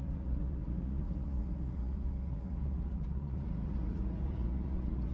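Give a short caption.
Case 721E wheel loader's diesel engine running under load while pushing snow, heard from the cab.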